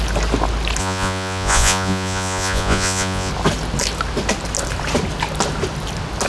Strzeszynskie Lake, Poznan suburbia - boats in the wind
small, fiberglass boats thumping in the wind at makeshift piers. (sony d50)